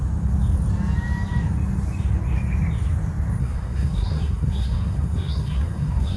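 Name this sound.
bird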